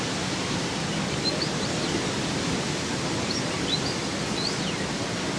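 Steady outdoor background hiss with a few faint, short high chirps, a small cluster about one and a half seconds in and more around three and a half to four and a half seconds in.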